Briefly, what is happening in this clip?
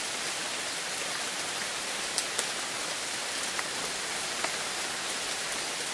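Heavy rain falling steadily, a dense even hiss with a few sharper drop ticks now and then.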